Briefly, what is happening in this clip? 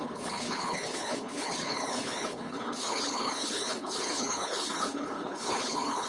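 Laser engraver at work.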